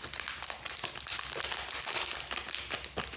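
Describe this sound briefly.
Thin clear plastic zip bags crinkling and crackling as they are pulled and peeled off lumps of soft clay, in two long busy stretches.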